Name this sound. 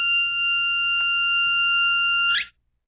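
tone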